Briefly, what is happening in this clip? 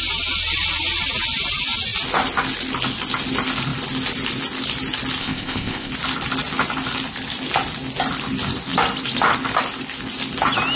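Beaten eggs frying in hot oil in an aluminium wok.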